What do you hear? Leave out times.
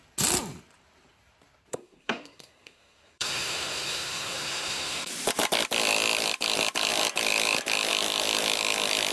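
Power-tool work on a diesel engine's crankshaft: a few short bursts from an impact wrench on the crankshaft nut.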